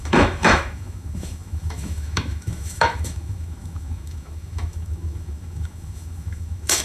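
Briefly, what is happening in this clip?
Bacon frying in a pan on a cast iron wood stove, its fat giving off faint scattered crackles and pops.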